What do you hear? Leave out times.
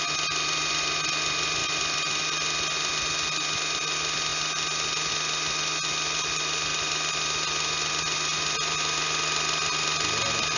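Electric knife-sharpening bench grinder running steadily, a constant motor hum with a steady high whine and hiss, with no blade against the wheel.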